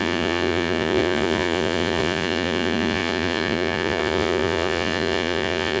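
Class 390 Pendolino electric train departing past the platform: a loud, steady rolling of wheels on rail, with a whine of several steady tones laid over it.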